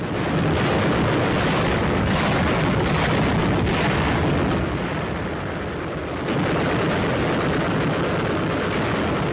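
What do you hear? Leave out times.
PT boat deck guns firing at a shore target: a dense, continuous din of gunfire and blasts with single shots standing out now and then.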